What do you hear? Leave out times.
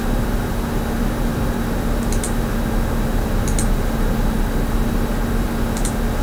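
Computer mouse clicking.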